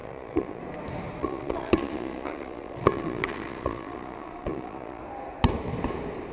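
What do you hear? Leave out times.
Hands slapping a large play ball as it is set back and forth around a seated circle, about eight sharp, irregularly spaced knocks.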